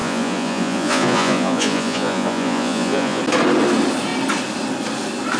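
Kitchen clatter: a handful of sharp knocks and clanks of stirring paddles and utensils against large steel cooking pots, the loudest about three and a half seconds in, over a steady din.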